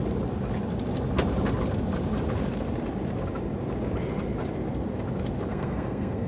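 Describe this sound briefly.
Car driving on a gravel road, heard from inside the cabin: a steady low rumble of tyres on gravel and running gear, with a few sharp clicks scattered through it.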